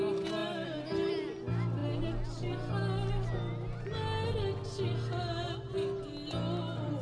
Unnamed Road, Tamra, ישראל - singing in a park